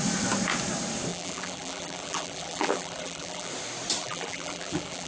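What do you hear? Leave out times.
Diagonal cutters snipping plastic moulding stubs off a white helmet shell: a few sharp clicks.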